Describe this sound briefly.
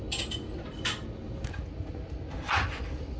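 Kitchen knife cutting potatoes on a wooden cutting board: scattered light knocks.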